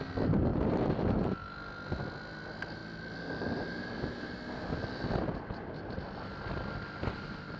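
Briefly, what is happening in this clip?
MZ ETZ 301's single-cylinder two-stroke engine pulling away and picking up speed.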